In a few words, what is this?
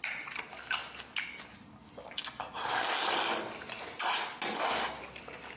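noodle slurping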